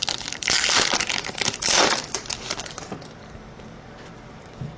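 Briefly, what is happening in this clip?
Foil wrapper of a Topps Chrome baseball card pack crinkling and tearing as it is opened by hand.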